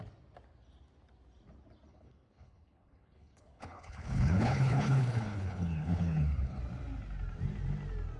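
Tofaş Doğan SLX four-cylinder engine cranked and catching about halfway through, revved up and down twice through an aftermarket Varex exhaust, then settling into a loud, steady idle.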